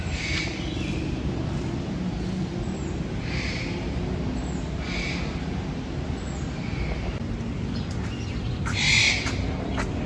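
Animal calls repeated every one to two seconds, the loudest near the end, over a steady low background din.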